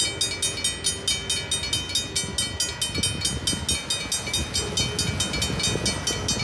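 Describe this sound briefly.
Amtrak Superliner passenger cars rolling through a grade crossing, wheels clattering on the rails, over the crossing's mechanical bells.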